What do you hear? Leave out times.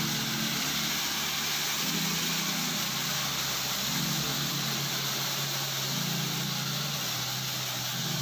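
Four-wheel-drive vehicle's engine running while driving off-road, its pitch rising and falling, under a loud, steady rushing noise.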